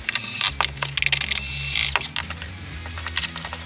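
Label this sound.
cordless screwdriver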